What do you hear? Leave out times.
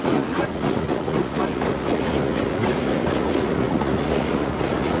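Steam locomotive pulling a passenger train out of the station, its exhaust chuffing in a steady rhythm that grows louder as it comes closer.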